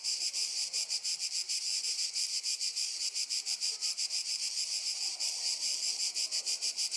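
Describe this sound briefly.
Loud, high-pitched chorus of insects shrilling without a break in rapid, even pulses.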